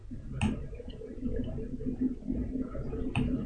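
Two computer-mouse clicks, about three seconds apart, over a faint low hum.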